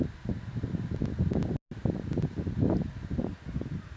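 Irregular low rumbling and rustling noise picked up by the microphone, rising and falling in short swells, with one brief dead gap about two seconds in.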